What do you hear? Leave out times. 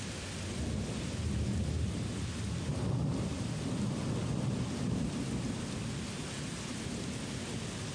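Heavy thunderstorm: near-continuous low, rolling thunder over the steady hiss of heavy rain.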